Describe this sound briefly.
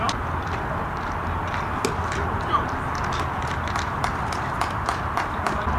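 Voices shouting and calling out across a baseball field.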